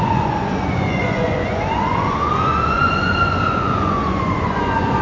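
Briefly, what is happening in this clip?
Emergency vehicle siren wailing in slow rising-and-falling sweeps over steady city traffic noise.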